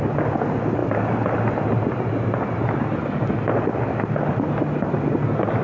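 Fireworks popping and crackling, many sharp cracks at irregular intervals, over a steady low hum.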